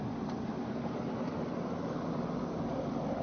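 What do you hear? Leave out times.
A motor vehicle engine running at a steady low pitch, with the broad hiss of road traffic.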